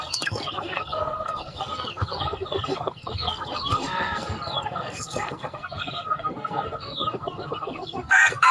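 A flock of free-range chickens clucking, with many short high chirps. Near the end a rooster crows loudly.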